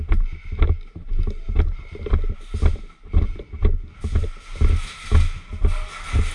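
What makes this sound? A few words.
footsteps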